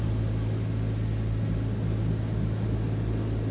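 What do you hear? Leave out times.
Automatic tunnel car wash heard from inside the car: a low rumble.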